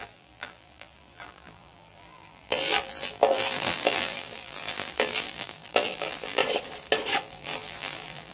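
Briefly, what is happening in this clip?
Metal spatula scraping and stirring charred red chillies and garlic cloves around a dry steel wok.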